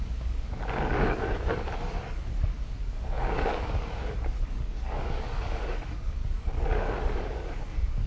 Coming Hair: You can hear the typical crunch of tangled hair being combed out. You can hear the hairbrush gliding through the hair. It varies in tempo and rhythm to add realism to this sound. As she struggles with the knots it is slow but picks up tempo as her hair becomes less tangled. Recorded with the Zoom H6, Rode NTG in a recording studio. Great for any make-over montage or scene.
brush, haircut, vanity